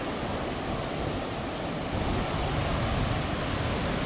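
Ocean surf breaking and washing up the beach as a steady rushing noise, with wind rumbling on the microphone.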